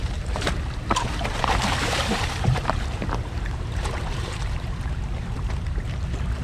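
Hooked striped bass thrashing and splashing at the water's surface, loudest about one to two seconds in, over a steady low rumble with a few sharp clicks.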